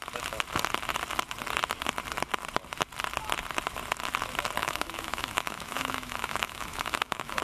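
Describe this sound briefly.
Steady rain pattering, a dense irregular crackle of drops.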